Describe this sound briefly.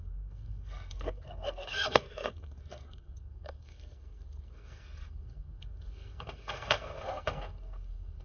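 Handling noise from small tools and parts: scattered clicks and taps.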